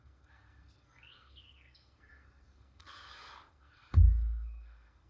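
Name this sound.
stone drop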